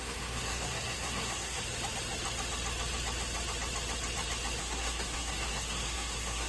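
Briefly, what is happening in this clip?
GM LS V8 idling with its valve cover off, its exposed valvetrain making a pronounced knocking noise. The engine is misfiring on cylinder 7, and the mechanic suspects a cam lobe and roller lifter on that cylinder wiping each other out.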